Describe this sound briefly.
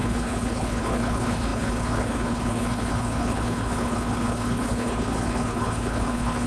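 Carrier 38YCC heat pump outdoor unit running steadily.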